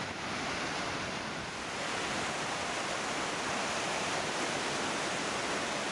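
Sea surf breaking and washing on the shore, a steady rush of water that swells a little louder about one and a half seconds in.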